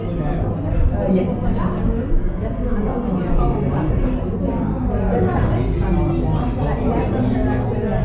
Busy Lunchtime, Malvern, UK
Happy customers in a busy cafe at lunchtime.
4 September 2022, 12:39